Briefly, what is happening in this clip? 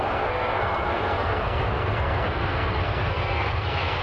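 Airbus A320-200 jet engines during touchdown and the landing roll.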